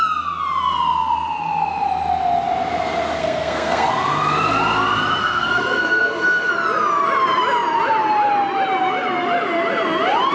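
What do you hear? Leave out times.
Sirens of a fire department rescue ambulance and fire engine responding, mostly slow wails that rise quickly and fall away slowly.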